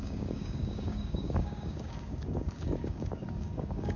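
Wind buffeting the microphone on a fishing boat over a steady engine hum, with quick irregular knocks several times a second.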